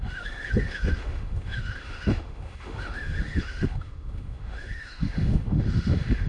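Fishing reel being cranked to bring in a hooked bass: a whirring that rises and falls about once a second with each turn of the handle. Low wind and handling rumble on the microphone runs under it and grows louder about two-thirds of the way through.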